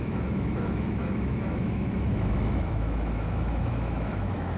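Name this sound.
bus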